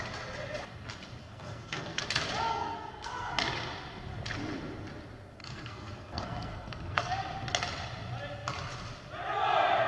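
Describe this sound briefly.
Live inline hockey game sound in an echoing sports hall: repeated sharp clacks of sticks and puck on the wooden floor, mixed with indistinct shouts from players and onlookers.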